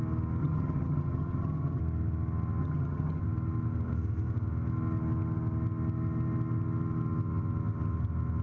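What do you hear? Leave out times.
Single-engine light aircraft's engine and propeller at takeoff power, heard from inside the cockpit: a loud, steady drone that holds the same pitch through the takeoff roll and climb-out.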